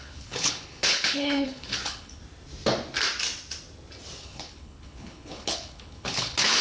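Part-filled plastic water bottles flipped and landing with sharp knocks on a plastic toy backboard and wooden floor. The loudest knocks come about a second in and near the end, with smaller taps between.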